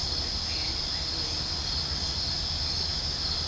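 Steady, high-pitched chorus of night insects, unbroken throughout, with a faint low rumble underneath.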